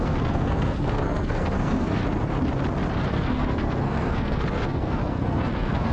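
Suzuki 450 dirt bike's single-cylinder four-stroke engine running steadily as the bike rides along, mixed with heavy wind noise on the microphone.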